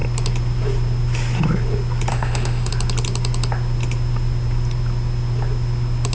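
Light clicking at a computer, with scattered clicks and a quick run of them around the middle, over a steady low electrical hum.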